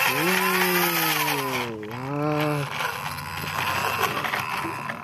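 A man's voice humming a drawn-out engine-like noise in two long notes while a plastic toy jeep is pushed by hand, its wheels rolling and scraping on rough concrete. After about three seconds the humming stops and only the rolling scrape goes on.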